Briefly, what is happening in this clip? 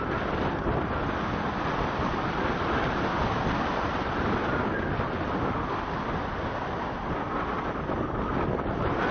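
Wind rushing over the camera's microphone as the paraglider flies, a steady loud buffeting that swells and eases a little.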